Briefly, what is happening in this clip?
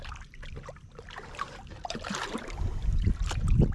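Water sloshing, trickling and splashing at the surface as a barramundi is held by the lip and released.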